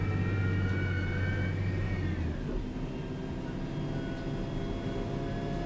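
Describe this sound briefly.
Heard from inside the cabin, a hydrogen/CNG-fuelled Cummins C Gas Plus engine and its drivetrain running a New Flyer C40LF bus along.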